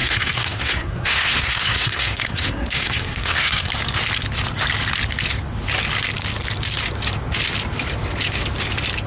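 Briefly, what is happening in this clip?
Aluminium foil crinkling and crumpling as it is pressed and shaped by hand around a frying pan, in a dense, irregular crackle.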